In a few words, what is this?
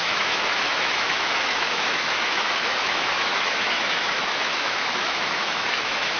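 applause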